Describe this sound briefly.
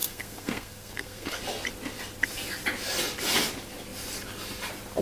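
Crumbly food being crunched and crumbled, a run of small crackling clicks.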